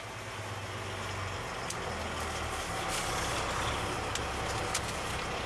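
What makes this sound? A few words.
truck engine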